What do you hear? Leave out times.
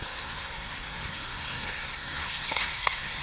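Chicken thighs in sauce sizzling in a pan on a gel-fuelled camping stove: a steady frying hiss.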